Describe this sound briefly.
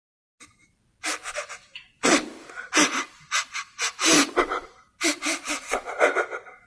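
A person's breathy gasps and heavy breaths in a string of sharp bursts.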